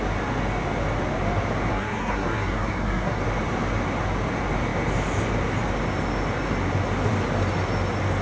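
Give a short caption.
Regional passenger trains rolling slowly through the station tracks.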